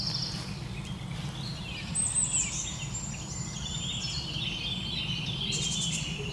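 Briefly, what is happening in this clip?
Several songbirds singing in a spring woodland.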